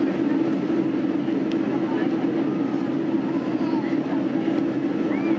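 Steady in-flight cabin noise of a Boeing 767-300 airliner: engine and airflow noise heard from a window seat over the wing, with the wing spoilers raised as speedbrakes during descent.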